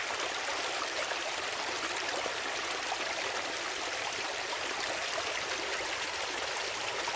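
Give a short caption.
Stream water running and splashing over low rock cascades in a steady rush.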